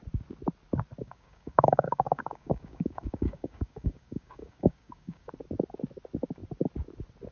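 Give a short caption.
Bowel sounds from a bloated, overfull belly digesting a junk-food meal: irregular small pops and clicks of gas and fluid moving through the intestines.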